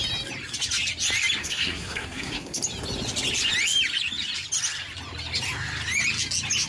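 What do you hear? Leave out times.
Several budgerigars chattering and warbling together: a dense, continuous stream of quick, high chirps.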